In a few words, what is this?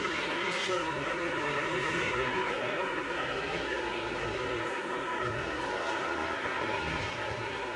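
paramotor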